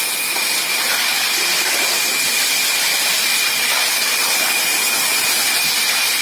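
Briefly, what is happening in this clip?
Electric walk-behind power trowel running with its pan turning on wet concrete: a steady rushing noise.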